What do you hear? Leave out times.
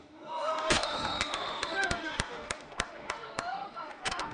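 Young football players and onlookers shouting and calling to each other on the pitch.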